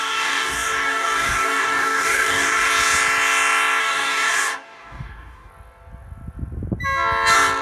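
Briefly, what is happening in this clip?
3D-printed PETG replica of a Nathan Airchime P5 five-chime train horn (bells 1, 2, 3, 4 and 5) blowing on 120 psi air.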